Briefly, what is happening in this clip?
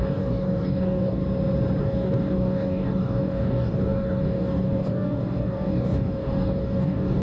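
Jet airliner's engines running at taxi power, heard from inside the cabin after landing: a steady wash of noise with several steady whining tones over it.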